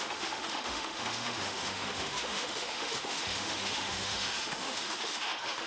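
Indesit washing machine running, its drum and body clattering and rattling hard as the whole machine shakes and swings, with a low hum that comes and goes.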